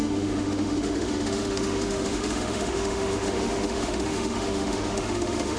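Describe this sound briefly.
Homemade V12 race engine idling steadily through open, unmuffled exhaust headers.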